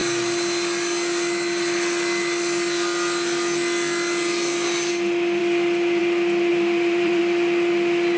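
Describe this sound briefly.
Axminster AW254TS bench table saw's induction motor running with a steady hum.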